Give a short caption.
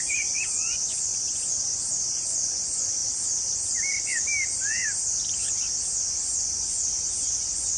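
Shrill, fast-pulsing insect chorus in the forest, steady throughout.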